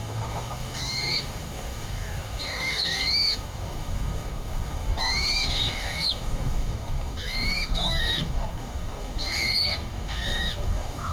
Strzeszyn district, Strzeszynskie lake - Eurasian coot chicks
desperate calls of three Eurasian coot chicks. The parents took off towards towards the middle of the lake, leaving the chicks in the rushes. They were undecided whether they should follow the parents which were already about 250m away. I captured the exact moment when the chicks decided to leave the safety of the rushes and swim alone in the open lake after the parents. Also shouts of teenagers of the roof, boys throwing girls into the lake and competing in swimming. (sony d50)